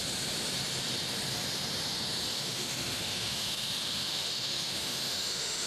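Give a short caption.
A modified pulling tractor's engines running loud and steady at idle, with a faint high whine over a dense rushing noise and no revving.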